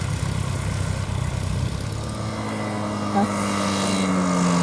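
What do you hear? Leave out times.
A Tiger Moth biplane's engine taxiing at low revs, a low, uneven rumble.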